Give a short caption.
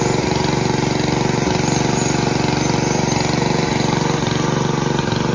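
An engine running steadily at one even speed, slowly growing fainter.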